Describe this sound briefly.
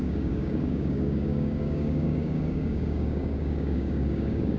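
Motorcycle engine under way, heard from the bike itself, its pitch climbing and dropping back as it shifts gear.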